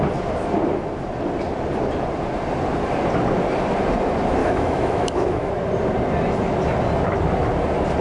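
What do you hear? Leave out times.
Moscow metro 'Moskva-2020' train heard from inside the passenger car while running: a steady rumble of wheels and running gear, with occasional clicks of the wheels over rail joints.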